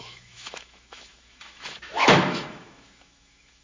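A single loud, sudden thud about two seconds in that dies away over half a second, after a few faint knocks.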